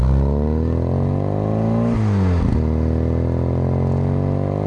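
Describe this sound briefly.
Exhaust note of a classic Mini's 1100 A-series four-cylinder engine, bored +.020 in and breathing through an SU HS4 carburettor and a single-box Sportex exhaust, recorded at the tailpipe while driving.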